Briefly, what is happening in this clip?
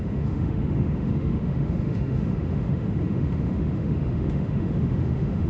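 Steady low cabin noise of an Airbus A319 in flight: engine and airflow noise filling the cabin, with a few faint clicks.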